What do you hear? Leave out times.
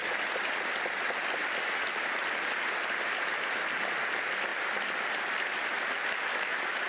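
Concert audience applauding.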